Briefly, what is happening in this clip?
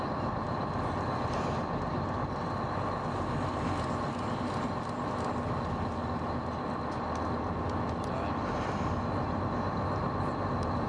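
Boat engine running with a steady drone, with a thin constant whine above it.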